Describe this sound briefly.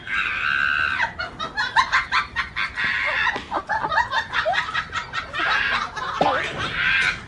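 Chickens squawking and clucking in agitation during a scuffle with a dog, with a rapid run of short clicks and scrapes.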